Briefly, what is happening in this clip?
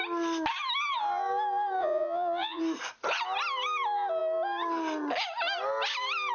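Small dog howling: a run of long howls, each sliding down in pitch, one after another with barely a break.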